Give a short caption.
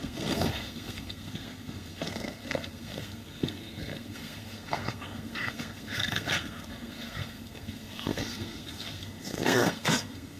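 Boxer puppies playing with a sneaker: soft scuffling and mouthing sounds.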